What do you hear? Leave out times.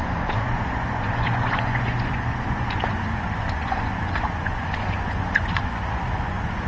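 A steady low motor hum, with scattered light splashes and ticks as a hooked bluegill thrashes at the water's surface and is drawn in.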